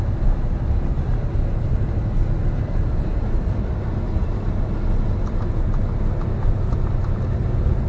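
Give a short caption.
Inside a pickup truck's cab while it drives slowly, towing a travel trailer: steady low rumble of engine and road.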